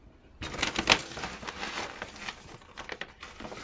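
A bag of turtle food crinkling and rustling as a hand handles it, starting about half a second in, loudest just after a second in, and trailing off near the end.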